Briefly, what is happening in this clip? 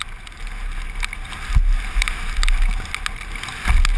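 Mountain bike descending a rough gravel and rock downhill trail at speed: continuous rush of wind over the helmet microphone and tyres rolling over loose gravel, with frequent sharp rattles and knocks from the bike over the rough ground.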